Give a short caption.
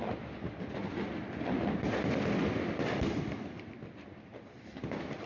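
Fireworks going off without a break.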